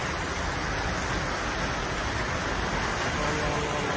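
Heavy rain and flash-flood water rushing down a city street, a steady loud hiss.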